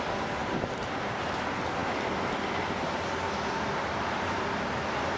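NJ Transit ALP-45DP dual-mode locomotive pushing a train of bilevel coaches away, a steady rumble with a faint steady tone through it, mixed with road traffic noise.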